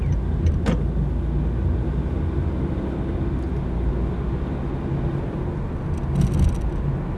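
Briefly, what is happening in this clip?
Inside a car's cabin.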